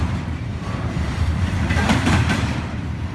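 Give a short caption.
Double-stack container train's well cars rolling past close by: a steady low rumble.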